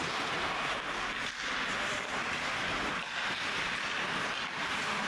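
Ice hockey rink sound during play: a steady rushing hiss, with skates scraping across the ice.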